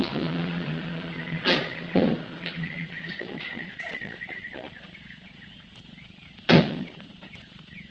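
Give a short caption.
A car drives up.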